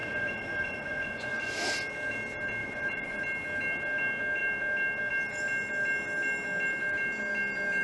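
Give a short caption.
Level crossing warning bells ringing steadily as the last cars of a CN double-stack intermodal freight train pass and the train runs off.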